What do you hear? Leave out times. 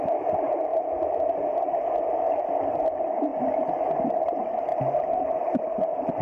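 Muffled underwater sound in a swimming pool: a steady hum with bubbling and the gurgling churn of swimmers' kicks and strokes.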